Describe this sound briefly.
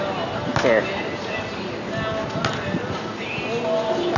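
A volleyball struck by players' hands and forearms during a sand volleyball rally.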